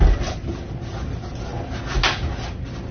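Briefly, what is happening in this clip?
A cardboard shipping box being opened and handled: cardboard flaps folded back and packing rustled.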